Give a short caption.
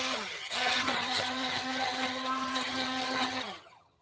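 Hand-held stick blender running as it purées boiled taro stems into a smooth paste.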